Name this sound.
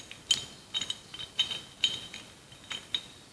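metal parts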